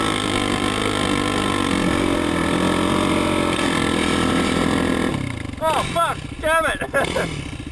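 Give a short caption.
Dirt bike engines running close by, revved up and down over and over.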